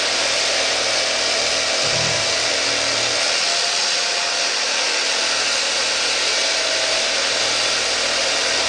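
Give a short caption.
Electric carving knife running steadily, its twin blades buzzing as they slice down through a stack of cooked tandoori chicken.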